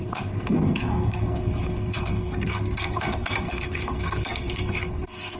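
Wire whisk stirring buttermilk in a stainless steel bowl: quick, irregular clicks of the wires against the steel with liquid splashing, pausing briefly near the end.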